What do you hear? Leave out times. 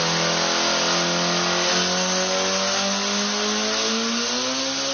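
1987 VW Jetta drag car's turbocharged 2.0-litre methanol four-cylinder engine on a dyno pull.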